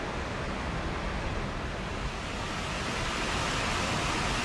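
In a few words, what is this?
stream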